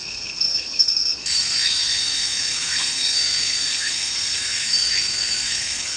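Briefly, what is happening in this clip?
Crickets and other grassland insects singing.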